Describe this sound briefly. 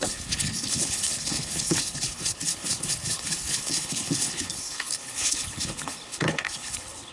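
Small metal clicks, taps and scrapes of a screwdriver working the screws out of a carburetor body held over a plastic tub.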